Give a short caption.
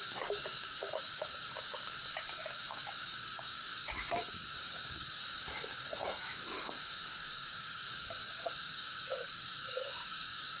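Sardines in tomato sauce simmering in an aluminium mess tin, popping and bubbling in small scattered bursts.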